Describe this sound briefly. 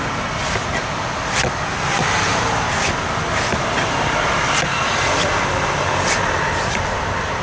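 Cleaver chopping the green husk off a young coconut: irregular sharp chops and knocks.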